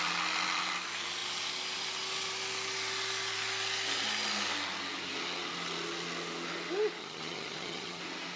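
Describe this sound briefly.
Handheld electric power sander running against a trailer's aluminium rail. Its motor hum sags and rises in pitch as it is worked, over a gritty hiss.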